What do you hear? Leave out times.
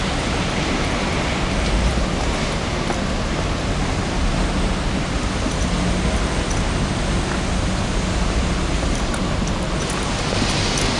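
Steady outdoor noise, mostly wind rumbling on a moving microphone.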